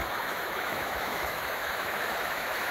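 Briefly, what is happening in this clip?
A shallow creek running over a rocky bed.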